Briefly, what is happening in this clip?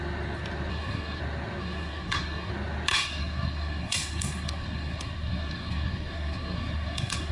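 Sharp, isolated plastic snaps and clicks, about seven spread irregularly, as a flat screwdriver pries apart the clipped plastic shell of an ADATA HV620 external hard drive along its seam, the latches popping loose. A steady low hum lies underneath.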